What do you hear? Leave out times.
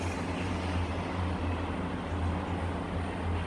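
Vegetable fritter batter sizzling in hot oil in a grill pan: a loud, steady hiss that builds as the spoonfuls go in, over a low steady hum.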